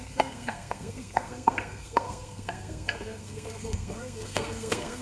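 Diced onion frying in oil in a pot, a steady sizzle, as diced bell peppers are tipped in and stirred with a wooden spoon. Short irregular knocks and scrapes come from the spoon against the plate and the pot.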